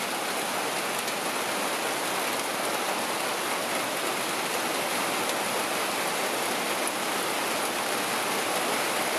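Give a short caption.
Intense summer downpour: heavy rain falling on the forest canopy, a steady dense hiss that slowly grows louder.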